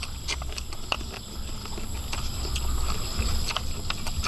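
People eating with their mouths close to the microphone: chewing and lip-smacking as a string of small, irregular clicks and smacks, over a steady low rumble.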